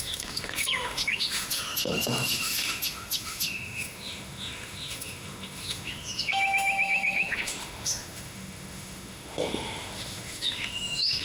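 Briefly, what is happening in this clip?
Small birds chirping and trilling in repeated short phrases, some as quick runs of high notes and some as brief falling calls. Several brief thumps sound under them.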